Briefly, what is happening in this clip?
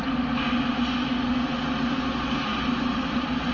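Machining centre running a long vibration-damped boring bar in a cast iron workpiece: a steady machining noise with a strong, even low hum.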